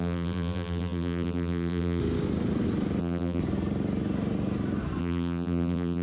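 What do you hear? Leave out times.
Supermoto motorcycle engine running under way along a street.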